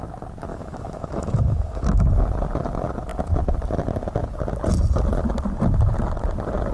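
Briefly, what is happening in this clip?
Green slime being stretched and squeezed by hand close to the microphone.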